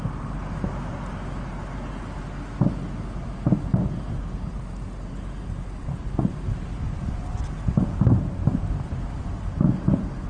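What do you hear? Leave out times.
Distant fireworks booming: about fifteen irregular, dull bangs from aerial shells, some in quick pairs.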